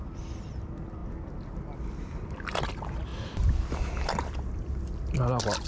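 Wind rumbling on the microphone with water sloshing, a few short sharp splashing or handling noises in the middle, and a brief voice sound shortly before the end.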